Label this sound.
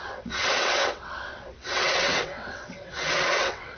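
blowing breath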